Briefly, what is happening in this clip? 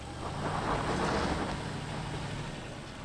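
Range Rover L322's V8 engine pulling under load up a steep sandy slope, its revs stepping up and down. Several louder surges come as the wheels spin and throw up loose sand.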